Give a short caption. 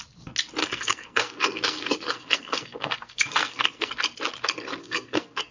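Spoon stirring sauce-coated bibimbap in a stainless steel bowl: a dense run of wet squishing and clicking, close-miked. Mouth-close chewing is mixed in.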